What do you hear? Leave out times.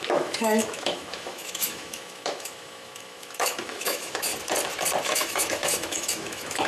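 Spatula scraping and stirring thick cake batter around a metal mixing bowl by hand, with irregular scrapes and light taps against the bowl.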